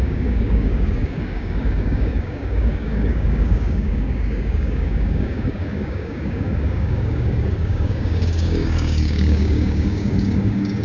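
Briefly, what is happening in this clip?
Electric commuter trains running past on the tracks: a continuous low rumble of wheels and motors.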